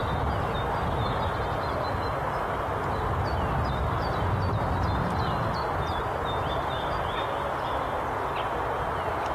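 Small songbirds chirping, with many short high notes and quick slides scattered throughout, over a steady background rush.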